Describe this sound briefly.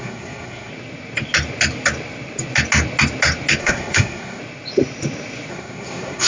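Computer keyboard and mouse clicking.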